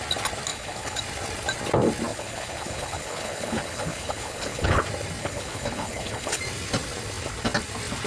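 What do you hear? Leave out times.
Food hitting hot oil.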